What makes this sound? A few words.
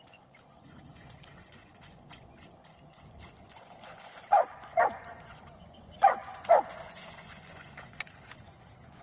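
dog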